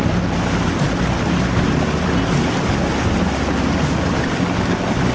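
Boat's motor running steadily under way, with water rushing along the hull and wind on the microphone.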